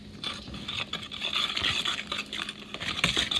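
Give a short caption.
A whisk beating pancake mix in a plastic mixing bowl.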